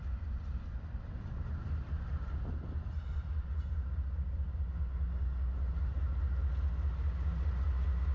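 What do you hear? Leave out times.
CSX freight train passing close by: several diesel locomotives running with a heavy, steady low rumble over the noise of the cars rolling on the rails.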